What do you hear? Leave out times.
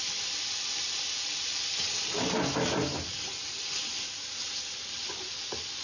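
Sliced pork sizzling steadily in oil in a frying pan while it is stirred and separated with chopsticks.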